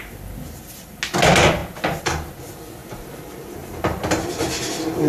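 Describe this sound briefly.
Pool shot on the seven ball.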